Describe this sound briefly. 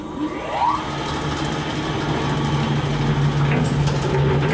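The 1950s Sedgwick book lift's electric motor running with a steady mechanical hum.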